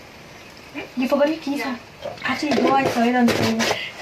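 Voices talking, too indistinct to make out, with a few sharp clicks about three seconds in.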